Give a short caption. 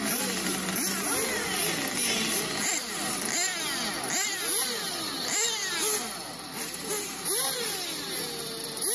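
Small two-stroke nitro engines of 1/8-scale off-road RC buggies running in the pits, their throttles blipped over and over in quick rising-and-falling revs, several engines overlapping.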